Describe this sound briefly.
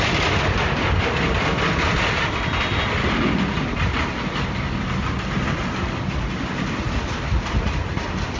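Wind gusting over the microphone and through a field of tall flowering grass.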